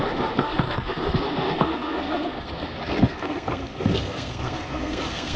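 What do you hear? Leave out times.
Wind on the microphone and water noise around a boat, with irregular small knocks and clicks from a baitcasting reel being cranked as a hooked bass is reeled in.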